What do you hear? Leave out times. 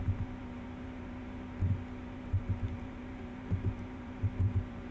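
Typing on a computer keyboard: runs of quick key taps broken by short pauses, over a steady low hum.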